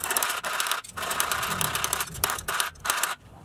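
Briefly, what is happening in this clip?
A pressed-steel part from a 1965–66 Tonka stake truck is worked with a hammer at a steel bench vise.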